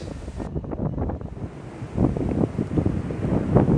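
Wind buffeting the microphone outdoors: an uneven low rumble that grows a little louder about two seconds in.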